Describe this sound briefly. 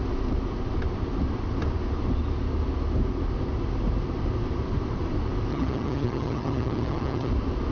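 Strong wind buffeting the microphone: a loud, continuous rumbling rush with a few faint ticks.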